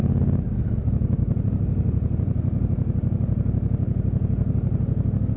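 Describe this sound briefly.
Triumph Bobber's 1200 cc parallel-twin engine running at low revs in slow traffic, a steady low beat recorded raw from the bike.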